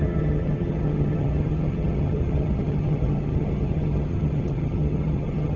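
Steady road noise of a car driving at highway speed: low tyre rumble and engine hum heard from inside the cabin.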